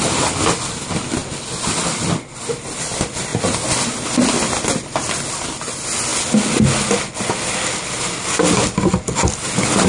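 Thin plastic shopping bag rustling and crinkling as hands rummage through it, with scattered clicks and a few sharper knocks of plastic hangers being pulled out of the bag.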